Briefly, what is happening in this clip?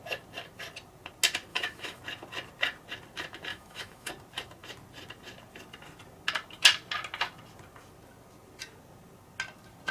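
Hand screwdriver driving countersunk screws through a wooden block into an aluminium frame nut: runs of quick clicks and scraping as the driver is turned in short strokes.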